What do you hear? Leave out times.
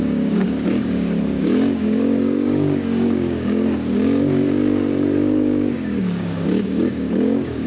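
ATV engine revved hard and backed off over and over during off-road riding.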